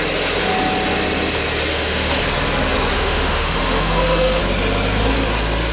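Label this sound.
car engine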